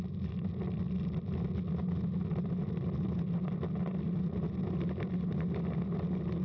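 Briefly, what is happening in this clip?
Loud rumble of wheels rolling on asphalt, picked up by a camera riding on the moving ride itself.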